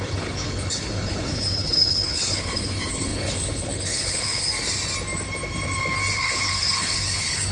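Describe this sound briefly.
A freight train of hopper cars rolling past with a continuous deep rumble.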